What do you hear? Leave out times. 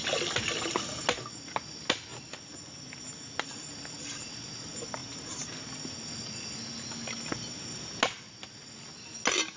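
Water poured from a plastic jerrycan into a metal cooking pot.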